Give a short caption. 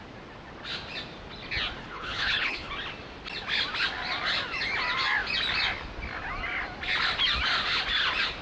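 Birds chirping and calling: many short, high calls in quick overlapping runs, busier in some stretches than others.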